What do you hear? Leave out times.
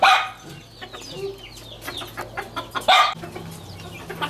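Ornamental chickens clucking.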